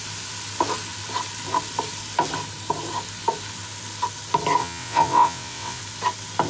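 Wooden spatula stirring a frying tomato and pepper mixture in a nonstick frying pan: irregular knocks and scrapes of the spatula against the pan over a steady soft sizzle.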